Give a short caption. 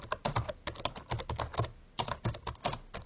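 Typing on a MacBook laptop keyboard: a rapid, steady run of key clicks.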